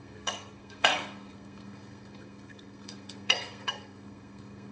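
Knife and fork clinking and scraping on a plate while cutting food: two sharp clinks around half a second and a second in, the second the loudest, and two more about three and a half seconds in. A steady low hum runs underneath.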